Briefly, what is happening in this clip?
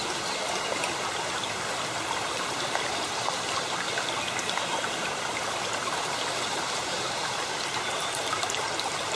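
Steady sound of running water, like a flowing stream.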